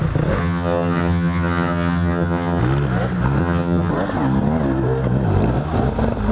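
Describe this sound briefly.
Enduro motorcycle engine revving hard, its pitch swinging up and down again and again as the bike works through mud.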